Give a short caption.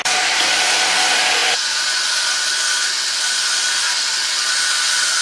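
Wood lathe spinning a wooden hammer-handle blank while a turning chisel cuts it, a steady scraping hiss over the machine's hum.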